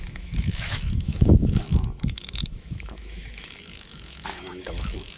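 Spinning reel being wound in on a fishing rod, its gears giving a thin high whine in two stretches, over wind buffeting and handling knocks on the microphone.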